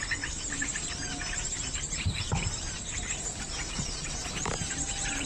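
Dense, continuous high-pitched chirping and twittering of small birds from a played-back bird-lure call (pikat) recording, used to draw small birds in. Two brief knocks stand out, about two and four and a half seconds in.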